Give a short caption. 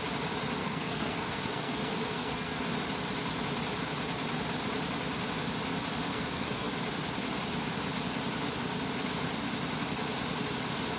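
Engine-driven mobile rice huller running steadily as it mills grain: a constant, dense mechanical noise with no change in speed.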